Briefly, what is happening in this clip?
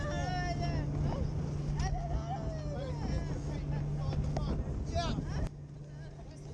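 A boat engine running steadily with wind noise on the microphone, and voices calling out over it from people packed into an inflatable dinghy alongside.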